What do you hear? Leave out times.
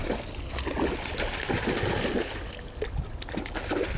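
Small tarpon splashing at the water's surface around a stickbait lure, with several short splashes at irregular intervals.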